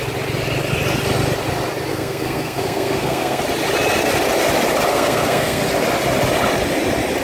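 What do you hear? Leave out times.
Small waves breaking and washing up on a sandy beach.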